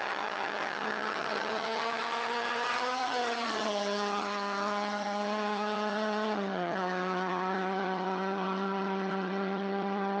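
Renault Clio 2 RS race car's four-cylinder engine at full throttle as the car comes through a bend and pulls away. The engine note falls as the car passes, then drops sharply again about six and a half seconds in and holds steady.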